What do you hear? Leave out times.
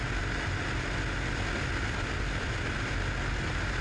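RPS Hawk 250 dual-sport motorcycle running at a steady highway cruise, its engine under heavy wind rush on the microphone.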